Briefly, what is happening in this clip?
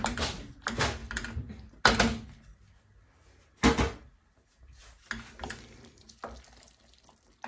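Drained tagliatelle tipped from a stainless steel colander into a pan of creamy sauce, with a few knocks.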